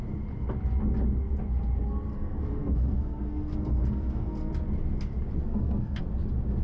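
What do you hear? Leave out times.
Tobu Spacia X (N100 series) electric limited express running, heard from inside the passenger car: a steady low rumble with a hum and scattered clicks of the wheels on the rails.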